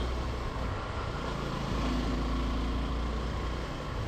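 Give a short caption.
Suzuki motorcycle engine running under way on a climbing road, its pitch and level shifting with the throttle, with wind rushing on the microphone.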